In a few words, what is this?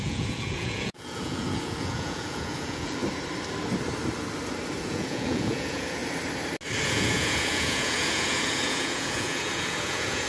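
combine harvester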